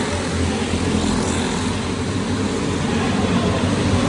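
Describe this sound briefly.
Several racing go-kart engines running together on an indoor oval.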